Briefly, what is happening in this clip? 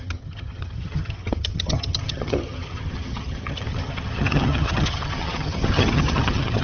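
Mountain bike rolling fast down a rocky, loose slate trail: tyres crunching over stones and the bike rattling over rocks, with wind buffeting the camera microphone.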